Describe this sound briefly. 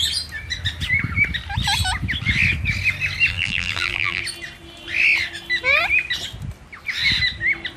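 Ringneck parakeets chirping and chattering in quick, rising and falling calls, with occasional squawks.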